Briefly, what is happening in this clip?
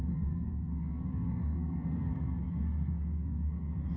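Steady low rumble of a vehicle in motion on a wet road, heard from a camera riding on it.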